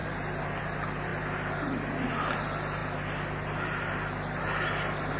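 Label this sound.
background noise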